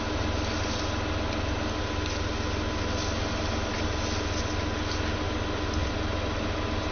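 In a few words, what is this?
car engine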